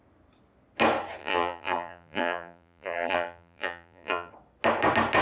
Sound effects > Objects / House appliances
A tea-cup and its plate touching eachother, a lot like the sounds you listen at a tea party
cup, mug, porcelain